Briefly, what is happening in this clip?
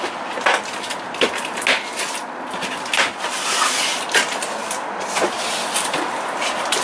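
Irregular knocks and clatter of metal parts being handled on a steel-slat workbench, mixed with a large cardboard-boxed steel tabletop scraping and rustling as it is slid and set down.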